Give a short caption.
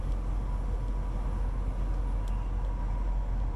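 Road noise from inside a vehicle cruising on a freeway: a steady low rumble of engine and tyres.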